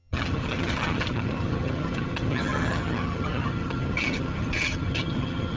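Sound cuts in a fraction of a second in, then paper fast-food bags rustle and crinkle as hands dig through them, over a steady low hum inside the car. Some laughter comes in now and then.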